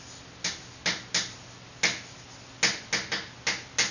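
Chalk writing on a blackboard: a string of about nine short, irregularly spaced taps and scratches as the letters are written.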